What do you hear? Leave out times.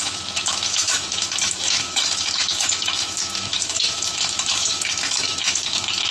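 Brik pastry parcel shallow-frying in sunflower oil in a pan: a steady sizzle thick with small crackling pops.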